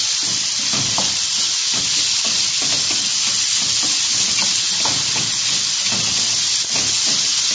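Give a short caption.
Chopped onions and garlic sizzling in hot oil in an aluminium pan, with a wooden spatula scraping through them as they are stirred.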